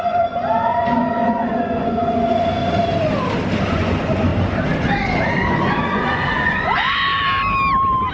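Several roller coaster riders screaming in long, held, wavering cries, overlapping one another, with a sharp rising scream near the end, over the steady rumble of the Expedition Everest coaster train.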